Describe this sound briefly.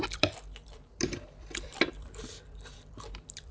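A person chewing and crunching mouthfuls of spicy rice-noodle salad with raw vegetables, a run of sharp crunches.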